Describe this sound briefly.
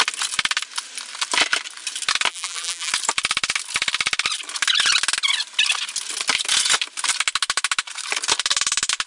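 Plaster and blockwork being broken out of a wall.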